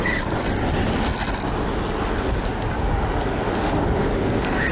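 Wind buffeting the microphone of a body-worn camera, with a cluster of small clicks and rubbing from a hand on the camera about a second in.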